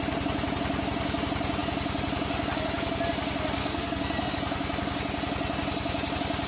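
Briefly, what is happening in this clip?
Vertical band sawmill running steadily while a wooden beam is fed through the blade: a constant machine hum with a steady mid-pitched tone.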